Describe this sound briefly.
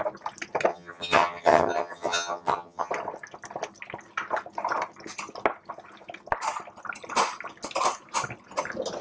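Metal tongs clicking and scraping in an electric cooker pot while saucy cooked stuffed cabbage rolls are lifted out, with wet dripping and splashing as the sauce runs off them. A faint steady hum runs underneath.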